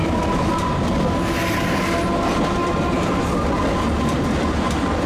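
Tosaden streetcar running along street track, heard from inside at the front: a steady rumble of wheels and running gear with a thin steady tone, and a brief rise in hiss about one and a half seconds in.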